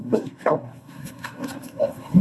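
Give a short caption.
A classroom of children standing their folders up: a scatter of knocks, rustles and rubbing of card and paper.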